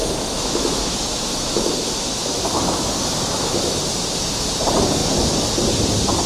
Ln., Sec., Minquan Rd., Zhongli Dist. - Under the highway
Under the highway, traffic sound, Cicada cry
Zoom H6 XY